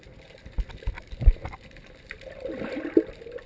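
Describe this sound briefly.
Underwater sound through an action camera's housing: water moving against the case.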